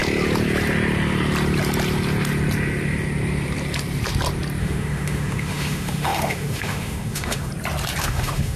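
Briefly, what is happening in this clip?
Shallow muddy water sloshing and trickling as someone wades through it and pulls plants up from it, with scattered short sharp clicks and splashes.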